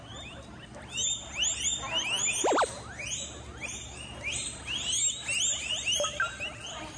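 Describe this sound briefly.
A group of guinea pigs wheeking.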